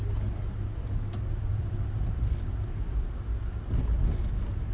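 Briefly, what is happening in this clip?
Train rumbling low and steady.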